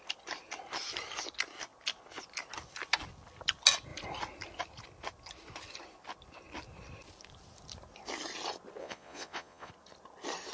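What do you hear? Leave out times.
Close-miked eating sounds: a man biting and chewing food, with many short crunches and clicks.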